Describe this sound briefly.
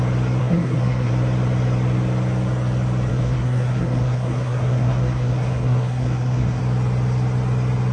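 Cirrus SR22's six-cylinder piston engine and propeller droning steadily in flight, heard from inside the cabin: a constant low hum with even overtones that does not change.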